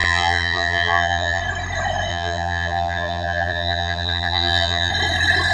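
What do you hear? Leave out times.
Sonalika DI 50 RX tractor's diesel engine running steadily under load while it pulls a rotary tiller through the soil.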